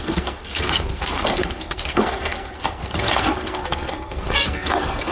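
A house sparrow and caged finches fluttering in a wire birdcage, wings and feet rattling against the bars. Short chirps come through a few times, mixed with the rattling.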